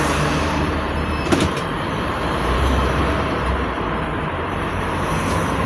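Cabin noise of a 2017 GAZelle Next minibus under way: its Evotech 2.7 engine hums low and steady under road and tyre noise, with a single sharp knock about one and a half seconds in.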